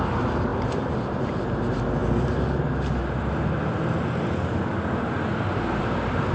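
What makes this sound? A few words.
road traffic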